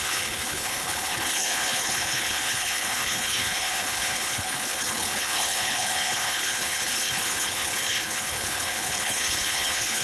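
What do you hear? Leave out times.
Band saw ripping a hardwood cladding board lengthwise to 12 mm: the saw runs and cuts continuously, an even noise with a steady high tone through it.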